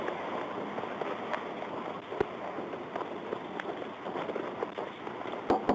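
Steady rustle and hiss on a police officer's wireless microphone as he walks up to a stopped car, with a single sharp click about two seconds in and a quick run of sharp knocks or footsteps near the end.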